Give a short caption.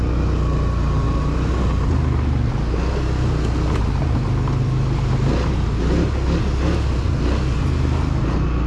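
ATV engine running steadily as the machine rides along, its pitch shifting a little with the throttle.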